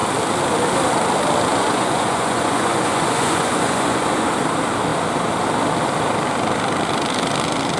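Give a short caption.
Engines of wooden outrigger fishing boats running hard as the boats push through the surf at a river mouth, a steady noisy drone that holds level throughout.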